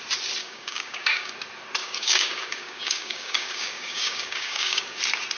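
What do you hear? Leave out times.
Paper dollar bills rustling and crinkling as they are handled and counted by hand and slipped into a clear plastic binder envelope.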